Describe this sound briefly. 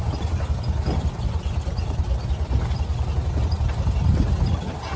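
Open dune buggy's engine running as it drives over a bumpy dirt road, with wind rumbling on the microphone.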